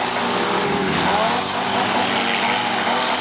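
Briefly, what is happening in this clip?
Several four-cylinder demolition-derby car engines revving up and down over and over as the cars push and spin their wheels against each other, with a few knocks of cars hitting.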